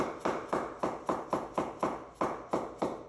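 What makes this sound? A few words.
hammer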